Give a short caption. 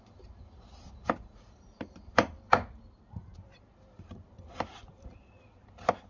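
A knife slicing raw potato on a wooden chopping board.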